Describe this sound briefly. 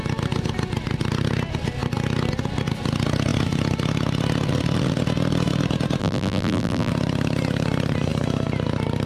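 Vintage motorcycle engine running, its firing beats loud and continuous, rising and falling in pitch as it is revved.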